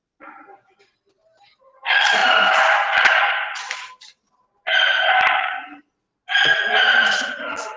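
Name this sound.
crowing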